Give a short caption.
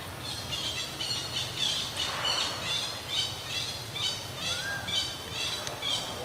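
A bird calling in the background.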